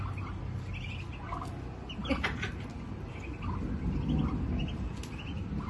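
Ducklings peeping: short, high chirps scattered irregularly, several birds at once, with one sharp click about two seconds in.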